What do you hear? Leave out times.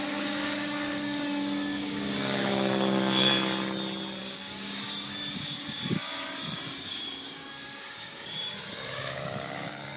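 Align T-Rex 700 electric RC helicopter flying overhead, its rotor and motor whine sweeping in pitch as it comes close and moves away.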